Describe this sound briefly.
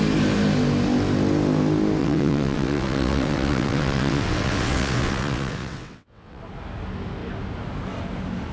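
Busy city road traffic, cars and motorbikes passing, heard from a roadside bus shelter. The first part is louder with shifting pitched sound over the traffic.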